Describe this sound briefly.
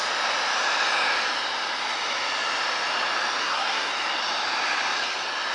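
Hand-held hair dryer blowing hot air steadily onto wax crayons to melt them.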